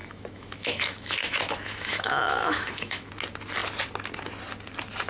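Crinkling and crackling of a blind-box figure's plastic wrapper, handled and pulled open by hand, with irregular sharp crackles.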